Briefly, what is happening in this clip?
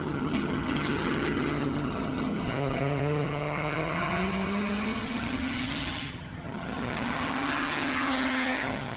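Lotus Exige Sport 350's supercharged 3.5-litre V6 accelerating hard past the roadside, its pitch climbing through each gear and dropping at every upshift.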